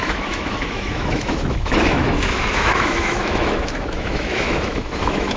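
Mountain bike riding down a dirt trail: wind buffeting the camera microphone over the rumble of tyres, with frequent rattles and knocks from the bike and a heavier thud near the end.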